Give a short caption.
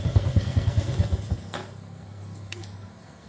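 Small motorcycle engine idling with an even throb.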